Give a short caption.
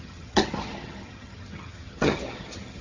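Tennis rally on an indoor court.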